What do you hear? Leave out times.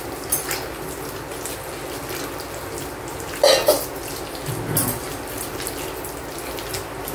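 A hand squeezing and stirring a wet flour-and-onion batter in a bowl: soft, wet squelching with small ticks.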